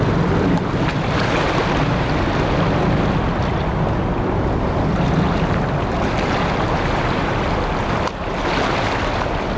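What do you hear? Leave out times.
Wind blowing on the microphone over open water, a steady rushing noise.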